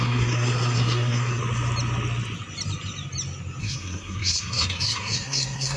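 A steady low hum that stops about two and a half seconds in, then a bird calling with quick, high, down-slurred chirps, a few a second.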